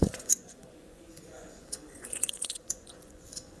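A knock on a poker table near the start, then scattered light clicks of clay poker chips being handled.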